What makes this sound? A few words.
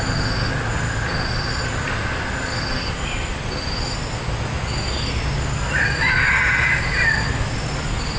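rooster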